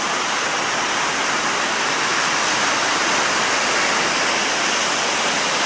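Ocean waves washing onto a stony beach: a steady rushing hiss, with no single wave break standing out.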